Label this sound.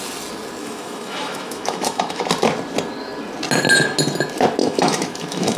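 blowtorch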